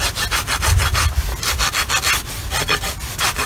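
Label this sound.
hoof rasp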